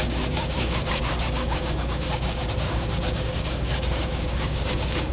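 Sponge rubbed and dabbed against a painted canvas in quick, repeated strokes, a faint fast scratchy rubbing.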